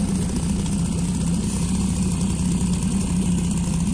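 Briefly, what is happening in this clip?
Small Sea-Pro outboard motor on a sailing yacht's stern, running steadily to push the boat after the wind has died.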